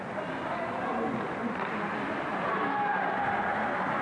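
Ice hockey arena ambience: a steady hum of hall noise with scattered spectator voices, one sharp knock about two seconds in, and a louder voice calling out near the end.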